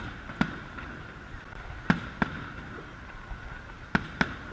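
Fireworks aerial shells bursting overhead: six sharp bangs coming in pairs, a pair about every two seconds.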